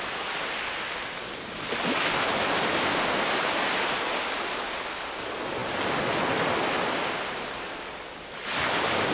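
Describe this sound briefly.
Ocean surf.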